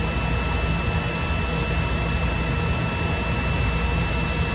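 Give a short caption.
Steady whirring noise with a constant high whine and a low hum underneath, unchanging throughout.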